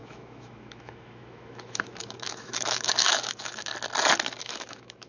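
Foil wrapper of a Bowman Chrome baseball card pack being torn open and crinkled. It starts a little over a second in and is loudest in two stretches around three and four seconds in.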